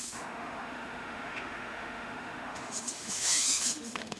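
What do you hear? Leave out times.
A series of outdoor sounds that change abruptly at edits.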